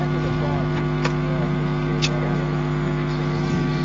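Steady electrical mains hum with a stack of overtones on the broadcast audio, with two faint sharp clicks about a second and two seconds in.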